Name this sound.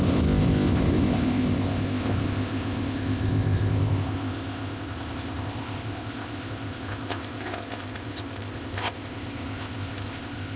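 car engine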